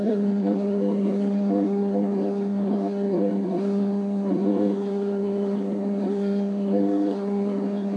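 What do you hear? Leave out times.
A jump plane's propeller engine droning steadily, heard from inside the cabin: an even, unchanging hum with a strong low tone and a stack of overtones.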